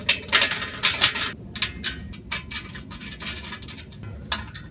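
Irregular small metallic clicks and scrapes of a bolt, nut and washers being fitted by hand to a steel bracket inside the smoker's steel center section, with a sharper knock near the end.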